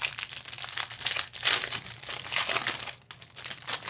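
Clear plastic wrapping crinkling and crackling as it is peeled and pulled off a small stack of trading cards, irregular and continuous with a brief pause near the end.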